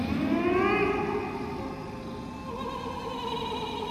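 Choir voices slide upward in pitch together for about a second, then hold long sustained tones.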